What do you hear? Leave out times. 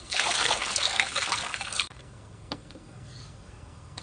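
Halved green papayas being washed by hand in a stainless steel basin of water: water splashing and sloshing as the fruit is rubbed.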